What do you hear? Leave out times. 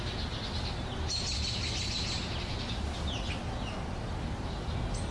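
Birds calling over a steady low rumble.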